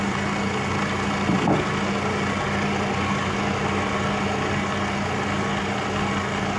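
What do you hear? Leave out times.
Electric stand mixer motor running steadily while it mixes sponge cake batter.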